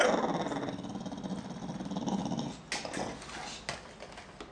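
English bulldog growling in one long, rough grumble of about two and a half seconds, followed by a few shorter grunts.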